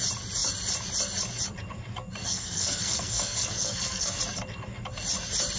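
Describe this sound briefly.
Homemade pipe-built piston engine, a copper cylinder with a valve, running on vacuum suction.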